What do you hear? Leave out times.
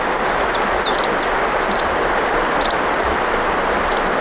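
Steady rush of river water, with small birds giving short, repeated high chirps over it.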